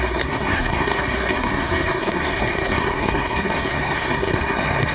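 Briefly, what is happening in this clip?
Kubota tractor engine running steadily under load while driving a rotary cutter (bush hog) mowing pasture grass, the mower's spinning blades and gearbox adding to the drone.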